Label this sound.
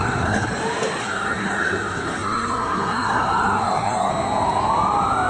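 siren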